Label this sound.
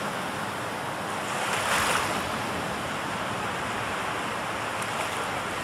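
ocean waves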